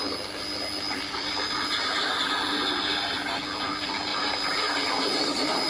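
Shortwave radio reception through a Panasonic radio-cassette's speaker: steady static and hiss with a few faint steady tones, the broadcast signal weak or faded under the noise.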